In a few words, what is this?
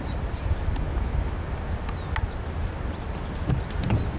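outdoor ambience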